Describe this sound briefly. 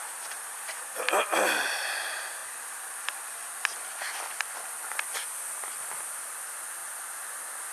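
Steady high-pitched buzzing of insects.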